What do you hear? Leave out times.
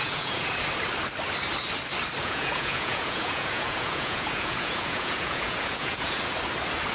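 Forest ambience.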